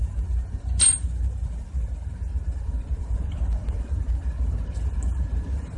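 A steady low rumble throughout, with a single sharp clink about a second in as the small steel parts of a compressor suction valve are handled.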